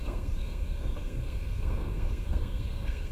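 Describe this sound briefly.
Birds calling faintly over a steady low rumble.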